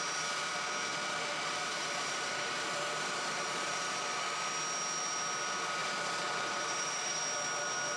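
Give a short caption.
Boeing 757's twin turbofan engines running at taxi power as the airliner taxis in.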